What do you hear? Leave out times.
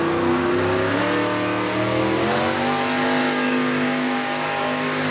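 Econo Mini Modified pulling tractor's engine running at high revs under load as it drags the weight-transfer sled.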